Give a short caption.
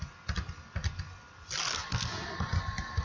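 Typing on a computer keyboard: a few scattered key clicks.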